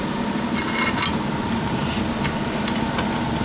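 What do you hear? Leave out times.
Bicycle roller chain clinking and rattling in scattered short bursts as the broken chain is handled and pulled off the chainring.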